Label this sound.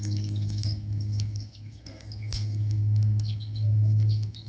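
hornbill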